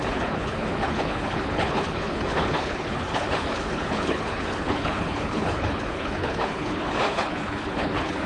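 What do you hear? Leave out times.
Diesel multiple unit running along a branch line, heard from inside the front cab: a steady engine and running rumble, with wheels clicking now and then over rail joints.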